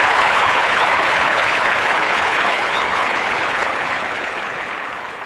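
Audience applauding, slowly fading out toward the end.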